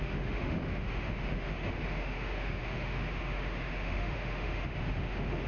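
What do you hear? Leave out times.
Wind buffeting the microphone over the steady drone of a boat's engine, with the wash of the sea beneath.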